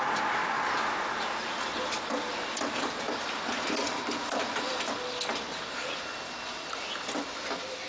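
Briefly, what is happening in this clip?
Lahore pigeons cooing softly now and then.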